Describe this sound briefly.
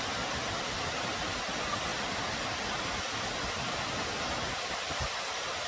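Waterfall: many thin streams of water falling down a mossy rock face and splashing onto the rocks below, a steady, even rush of water with little low rumble.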